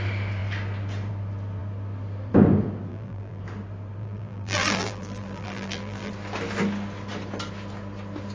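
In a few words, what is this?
door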